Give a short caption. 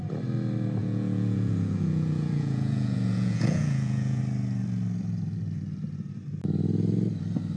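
Triumph Thruxton RS's 1200 cc parallel-twin through Weslake cone shorty slip-on mufflers, no decat. It runs past with the note falling in pitch.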